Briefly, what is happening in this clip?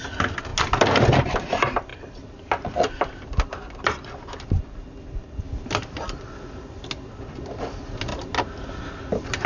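Scattered clicks, knocks and rustling of hands and an open-end wrench working on plumbing fittings under a sink, tightening a connection that has a slight drip.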